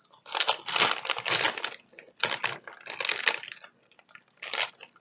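Crunching potato chips being chewed and the crinkling plastic chip bag being handled, in several bursts of crackling.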